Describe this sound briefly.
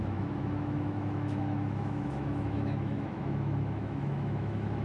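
Train running, heard from inside the carriage as it pulls out of a station and picks up speed. A steady low hum whose pitch steps up and down.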